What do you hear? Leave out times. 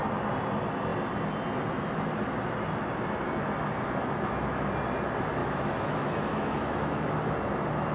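Boeing 767 freighter's jet engines running during pushback: a steady roar with a whine that rises slowly in pitch.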